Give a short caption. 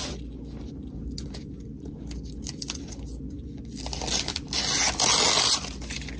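Paper release liner being torn off sticky-backed Floriani wash-away stabilizer hooped in an embroidery hoop.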